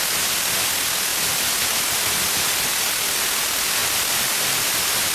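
Steady hiss of a software-defined radio's wideband FM demodulator tuned between stations, where it receives only noise.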